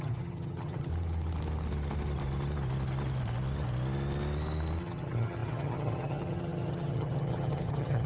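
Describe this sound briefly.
Sport motorcycle engine running under way with steady road and wind noise.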